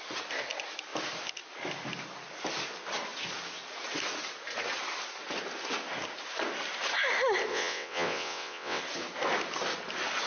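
Footsteps scuffing and knocking irregularly on concrete stairs and floor in a narrow passage. About seven seconds in, a short voice sound falling in pitch stands out over them.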